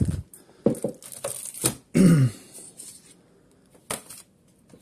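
Handling noise from a cardboard box and paper packing: several short rustles, scrapes and knocks in the first couple of seconds, with a brief grunt-like vocal sound about two seconds in, then only a few faint clicks.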